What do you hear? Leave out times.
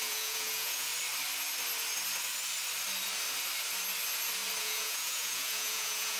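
Angle grinder on a sliding carriage, its abrasive disc cutting into steel plate.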